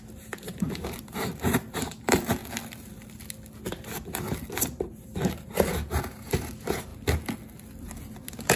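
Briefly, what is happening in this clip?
Packing tape being cut with scissors and torn on a cardboard shipping box, with crinkling of the paper packing slip and irregular sharp clicks and rustles. The box is heavily taped, so the opening is a struggle.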